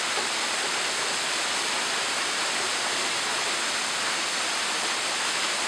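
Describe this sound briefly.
Small waterfall pouring onto rocks: a steady, even rush of falling and splashing water.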